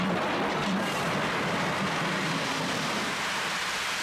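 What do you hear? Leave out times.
Iron ore sliding and pouring out of a tipped side-dump ore wagon.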